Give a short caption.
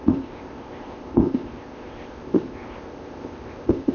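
Marker pen writing on a whiteboard.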